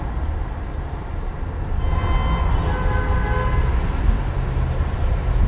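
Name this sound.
traffic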